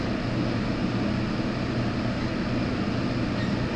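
Steady low background hum of room noise, even throughout, with no distinct knocks or clicks.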